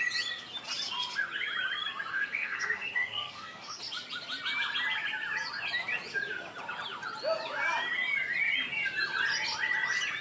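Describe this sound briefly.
Several caged white-rumped shamas (murai batu) singing against one another, a dense overlapping mix of whistles, chirps and fast trills with no pause.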